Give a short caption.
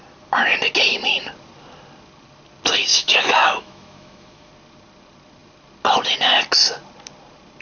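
Whispered speech in short phrases, about seven of them, with quiet pauses between.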